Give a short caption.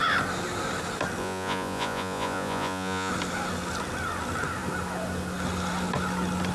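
Crow cawing.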